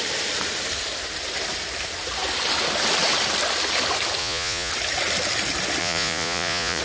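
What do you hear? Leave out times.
Seawater washing and rushing over shore rocks.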